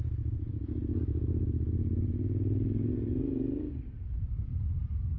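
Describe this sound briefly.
Yamaha Ténéré 700's parallel-twin engine running under way, pulling hard.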